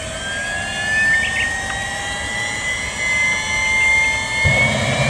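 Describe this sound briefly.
Bell 206B-3 JetRanger III helicopter's Allison 250 turboshaft engine being started. A whine climbs in pitch and grows louder.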